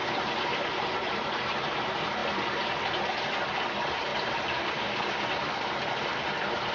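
A steady rushing noise, even and unchanging, with no distinct strokes or knocks standing out.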